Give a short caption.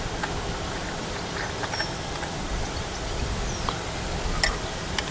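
Mostly quiet, with a few faint metallic clicks from an Allen key turning a small bolt on a motorcycle engine casing.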